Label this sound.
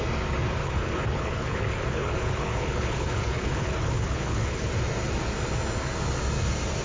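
background rumble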